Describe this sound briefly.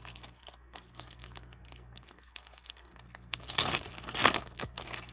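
Foil wrapper of a Pokémon booster pack crinkling and tearing as it is opened by hand.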